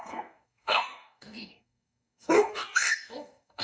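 A dog barking: several short barks in separate bursts, a quick cluster of them past the middle. A sharp thump right at the end.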